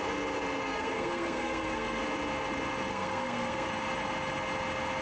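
1 HP three-phase motor on a variable frequency drive humming faintly as the drive frequency is turned down, its tones sliding slowly lower as the motor slows.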